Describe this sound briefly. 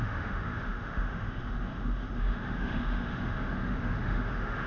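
Wind rushing over a helmet-mounted GoPro's microphone in paragliding flight.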